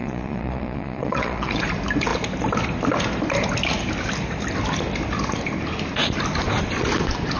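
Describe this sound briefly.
Clear transformer oil from an X-ray machine's high-voltage tank trickling in thin streams into a plastic bucket already holding oil.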